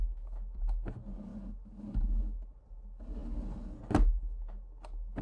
Sound effects > Objects / House appliances
A cooler opening and closing.